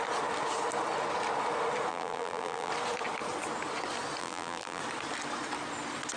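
A steady insect buzz that fades out about halfway through, over small clicks and scratches of a multi-tool knife blade cutting birch bark, the sharpest clicks near the end.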